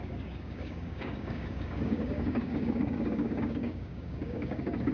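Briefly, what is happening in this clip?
A heavy engine running steadily with a low, even hum.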